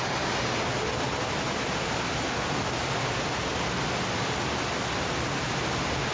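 Steady, even hiss of falling water from an indoor animal exhibit's water feature.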